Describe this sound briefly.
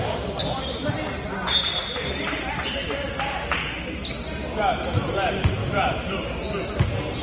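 A basketball game in a gym: a ball bouncing on the hardwood court and players calling out, echoing in the large hall.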